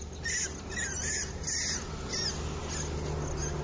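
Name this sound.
animal calls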